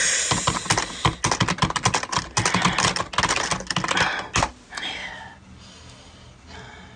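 Typing on a computer keyboard: a fast, uneven run of key clicks that ends with one sharper keystroke a little under four and a half seconds in, after which the typing stops.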